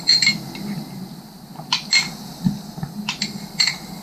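Light, ringing clinks of a drinking glass being handled: about seven short taps, unevenly spaced, the loudest just after the start and about two seconds in.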